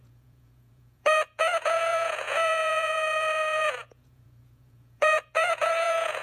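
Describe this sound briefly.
A 1991 Kellogg's Corn Flakes alarm clock sounding its rooster-crow alarm through its small speaker: three crows with short gaps between them.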